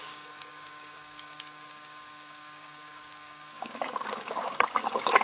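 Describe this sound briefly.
Scuba diver breathing through a regulator.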